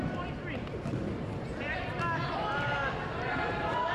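A basketball bounced on a gym floor a couple of times, near the start and about a second in, as a free-throw shooter readies at the line. Voices of people talking in the gym are heard over it.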